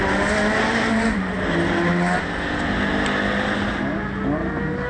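Race car engine running hard at high revs, easing off about two and a half seconds in, then revving up again near the end.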